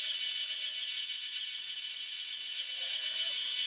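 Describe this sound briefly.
Milling machine's end mill cutting an aluminium block: a steady high cutting hiss over the machine's running tone, broken by several short gaps.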